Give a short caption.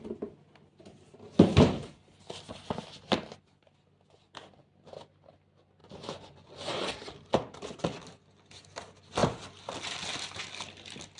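Cardboard box and plastic bags being handled: a few sharp knocks of cardboard, with stretches of plastic-bag crinkling as a wrapped charger and cable are unpacked.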